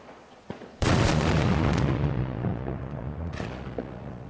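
A large firecracker (salute) goes off with one very loud bang about a second in, its sound trailing off slowly over the next few seconds. A small pop comes just before the bang and another near the end.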